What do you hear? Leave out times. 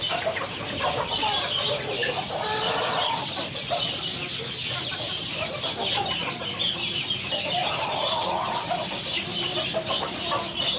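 Aseel chickens clucking and calling while being fed, with occasional knocks and clatter of feed containers being handled.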